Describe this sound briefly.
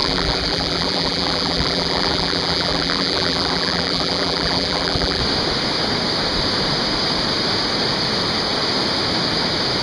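Whitewater rapids on a river rushing and churning steadily, heard close up at water level.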